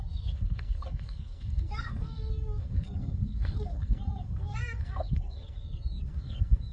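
Chickens calling: a busy run of short, high chirps that fall in pitch, broken by a few longer, louder clucking calls about one and a half and four and a half seconds in. A steady low rumble of wind on the microphone runs underneath.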